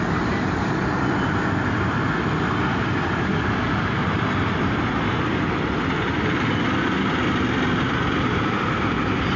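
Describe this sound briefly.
Steady road traffic noise from a queue of vehicles with engines running, with a few brief horn toots.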